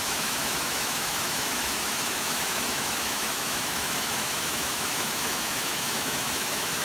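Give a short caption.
Waterfall pouring down a rock cliff: a steady, even rush of falling water, more hiss than rumble.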